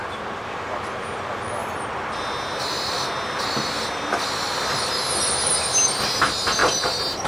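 City bus running on the road: steady engine and road noise inside the cabin. A high-pitched whine comes in about a third of the way through and stops shortly before the end, and a few knocks and rattles come near the end of the whine.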